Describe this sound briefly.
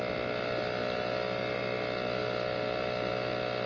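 British Seagull two-stroke outboard motor running steadily, pushing the small boat along under way, with water noise from the hull.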